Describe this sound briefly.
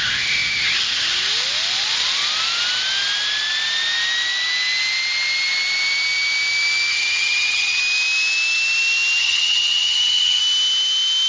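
Miniature turbocharger keychain (KCT-11BB2) spun by compressed air at about 3 psi.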